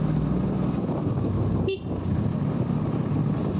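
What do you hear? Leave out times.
Steady engine hum of a road vehicle moving through street traffic.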